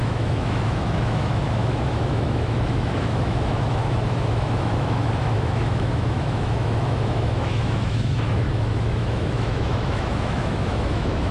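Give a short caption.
Motorcycle engine running at a steady cruise, a constant low hum under loud, even wind rush on the microphone.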